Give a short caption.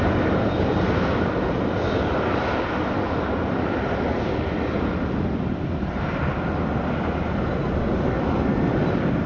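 Jet airliner engines running.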